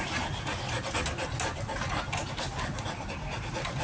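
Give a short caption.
Dogs panting and moving about behind a fence.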